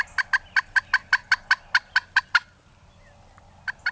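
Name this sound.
turkey call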